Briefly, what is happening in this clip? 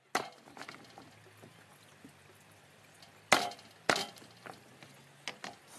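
A plucked chicken being handled on a rack of bamboo slats: scattered sharp knocks and taps.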